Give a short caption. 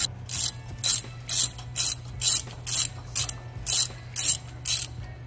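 Hand ratchet with a 13 mm socket loosening a strap bolt on a truck's DPF housing.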